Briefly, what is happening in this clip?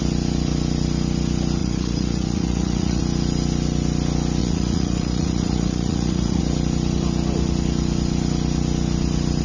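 Steady low hum of a running motor, unchanging throughout.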